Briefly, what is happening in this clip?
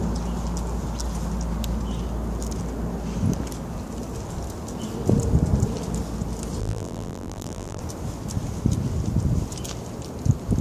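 Footsteps on pavement over a steady low hum.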